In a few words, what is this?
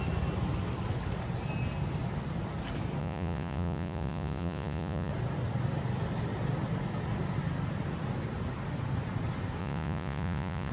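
background rumble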